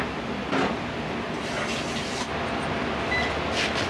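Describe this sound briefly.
Restaurant kitchen noise.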